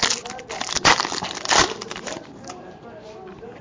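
Foil wrapper of a 2013 Bowman Chrome baseball card pack being torn open and crinkled by hand, with the loudest crinkles about a second in and again just before two seconds. The crinkling stops about halfway through.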